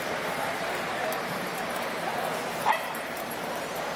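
A dog gives one short, high yip about three seconds in, over a steady background of people talking.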